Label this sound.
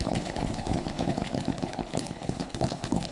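tapping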